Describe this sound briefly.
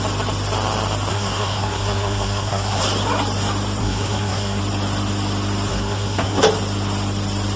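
Steady low hum and hiss of an old tape recording's background noise.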